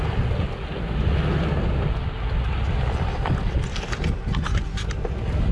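Wind buffeting the microphone over the low rumble of an SUV crawling over rocks, with a run of small sharp cracks and clicks from stones under the tyres from about three seconds in.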